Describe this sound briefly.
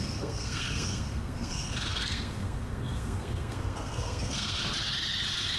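Chickens clucking and calling in a farm barn, over a steady low hum.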